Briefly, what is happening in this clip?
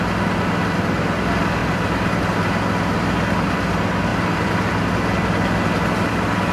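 Heavy fire-truck engines running steadily, a low hum with a faint steady whine over it.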